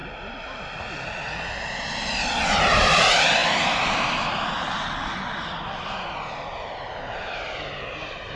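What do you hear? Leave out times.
Kingtech K45G4+ model jet turbine in an E-flite Viper RC jet, heard in flight.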